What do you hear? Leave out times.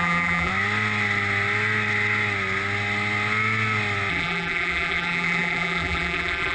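Polaris Pro RMK snowmobile's two-stroke engine running under throttle while side-hilling on hard-packed snow.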